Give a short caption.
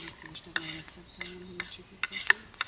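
Light, irregular clinks, taps and scrapes of cooking utensils handled against cookware.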